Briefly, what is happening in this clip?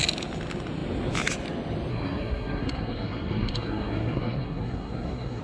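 Steady low rumble of subway platform background noise.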